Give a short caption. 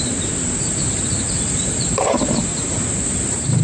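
Eggs tapped and cracked on the rim of a clay bowl, a few sharp knocks.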